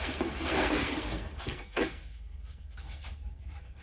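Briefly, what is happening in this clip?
Backpack fabric and webbing rustling and scraping as the pack is handled.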